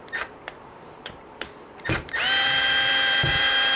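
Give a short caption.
Cordless drill-driver running at a steady, even speed, backing a screw out of an RC truck's plastic chassis.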